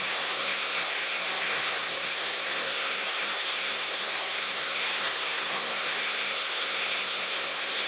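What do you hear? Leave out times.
Airbus H145 D3 rescue helicopter running on the ground with its rotors turning: a steady, loud turbine whine from its two Safran Arriel 2E turboshaft engines over a constant rushing rotor noise, with no change in pitch or level.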